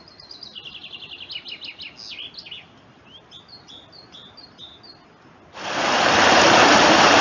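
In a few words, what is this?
river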